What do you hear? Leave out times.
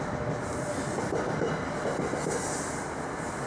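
NJ Transit ALP-46 electric locomotive and its coaches passing at speed.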